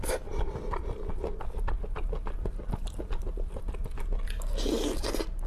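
Close-miked eating of marinated chicken wings: biting and chewing the meat off the bones, with many short wet clicks and a louder, noisier stretch about five seconds in.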